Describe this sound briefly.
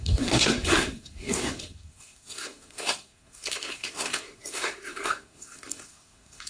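A large mass of mixed slime being kneaded and stretched by hand.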